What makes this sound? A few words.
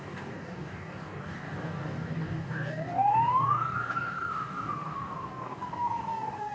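siren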